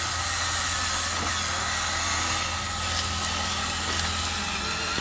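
Steady whirring hum of toy RC construction vehicles' electric motors and gearboxes running, as the loaded RC dump truck and RC bulldozer drive over dirt.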